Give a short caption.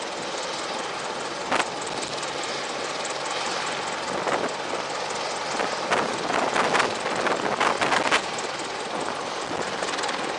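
AH-64 Apache attack helicopter running on the ground, its twin turboshaft engines and rotor giving a steady rushing whine that swells louder a few times.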